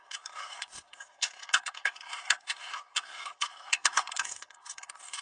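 Hand screwdriver driving small screws into an aluminium inspection cover plate on an aircraft's aluminium wing skin: a string of irregular light metallic clicks and scrapes.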